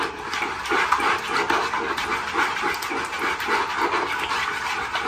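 Wooden utensil whisking egg yolk into an oily dressing in a wooden salad bowl: rhythmic wet scraping and swishing strokes, about four a second.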